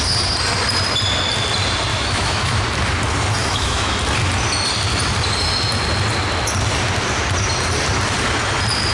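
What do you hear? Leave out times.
Many basketballs being dribbled at once on a wooden gym floor, a dense, steady patter of overlapping bounces, with frequent short, high sneaker squeaks.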